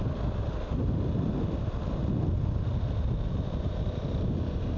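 Wind rumbling over a lavalier microphone under an open-face motorcycle helmet, with a KTM 390's single-cylinder engine running underneath as the bike rides along. Loud and steady throughout.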